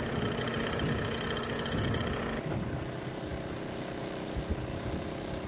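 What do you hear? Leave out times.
Handheld electric demolition hammer chiselling into a masonry wall, a loud continuous rapid hammering that runs on through several cuts.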